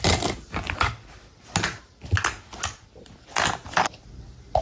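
Makeup brushes and small plastic cosmetic items clicking and clattering as they are handled and dropped into a fabric makeup pouch: a run of irregular clicks and rattles.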